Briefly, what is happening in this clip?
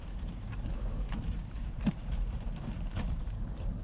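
A gravel bike riding over a rough track: the tyres crunch and crackle on loose stones and the bike rattles, with a few sharper knocks.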